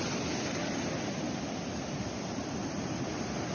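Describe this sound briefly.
Surf breaking and washing up a sandy beach.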